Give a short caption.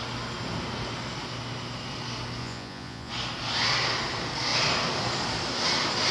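Small electric RC car running on a concrete floor in an echoing parking garage.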